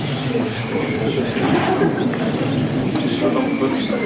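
Indistinct, overlapping voices over a steady background rumble, with no single clear word or event.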